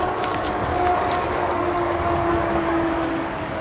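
A steady mechanical hum with a few held pitches, fading near the end, under light clinks and scrapes as a strap is worked around the rusty Dana 60 axle tube.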